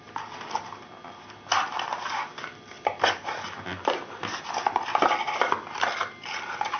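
Hands handling a small cardboard box and the paper booklets inside it: irregular rustling and scraping of card and paper with light clicks and taps, busiest in the middle.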